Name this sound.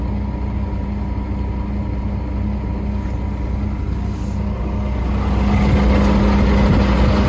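truck engine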